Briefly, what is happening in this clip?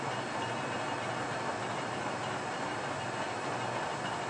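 Geminis GE 1200-5-3G heavy-duty engine lathe running with its 47-inch four-jaw chuck turning at about 112 RPM: a steady, loud machine running sound with several held tones, driven by a 50 HP main drive.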